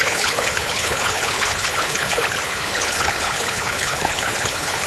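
Shallow creek water running steadily through a folding backpack sluice box and over the surrounding rocks.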